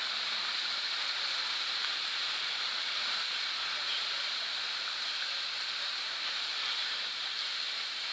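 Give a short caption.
Indoor swimming-pool noise.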